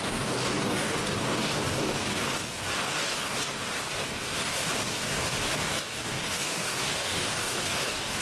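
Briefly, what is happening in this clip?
Steady rain falling on walls and hard surfaces during a night rainstorm.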